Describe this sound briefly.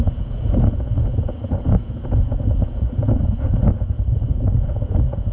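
Whitewater rapid rushing around an inflatable rowing raft, heavily mixed with wind buffeting on the camera's microphone.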